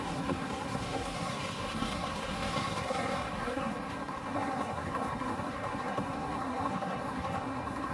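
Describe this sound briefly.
A 7½-inch gauge ride-on miniature train running along its track: a steady mechanical engine hum.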